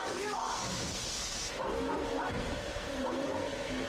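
A person imitating a dog in short whining and yipping sounds, over a steady hiss that stops abruptly about two seconds in.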